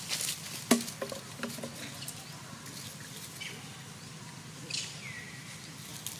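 Soft rustling and scattered clicks from a baby macaque nursing on its mother, with a sharp click about a second in and a brief thin call about five seconds in.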